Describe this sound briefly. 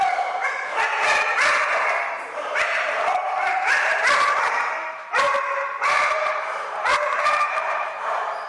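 A group of dogs barking and yipping, many barks overlapping almost without a break.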